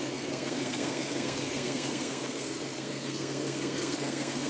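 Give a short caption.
Air compressor running steadily with a low hum, under the hiss of water spraying from a DIY air-powered pressure washer gun.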